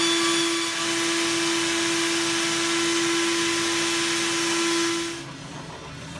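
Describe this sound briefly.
Porter-Cable band saw running and cutting a circle out of a wooden board: a steady motor hum under a loud, even hiss of the blade through the wood.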